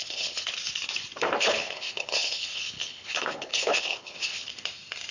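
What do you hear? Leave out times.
Paper pages of a large hardcover book being turned and flipped by hand: a series of faint, brief rustles and swishes.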